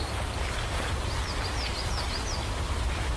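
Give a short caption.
Songbird calling high in the forest.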